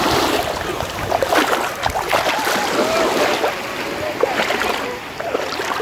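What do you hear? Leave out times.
Small waves lapping at a pebble shoreline in shallow sea water, with a few sharp clicks.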